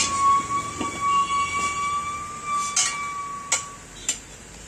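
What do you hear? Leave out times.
Steady background noise with scattered sharp metal clinks and knocks, like tools striking a wheel rim.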